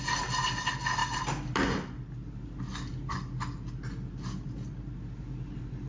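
Nuts being stirred with a utensil in a dry frying pan: a dense scraping rattle for about two seconds, then one sharp knock, then a few lighter clicks over a low steady hum.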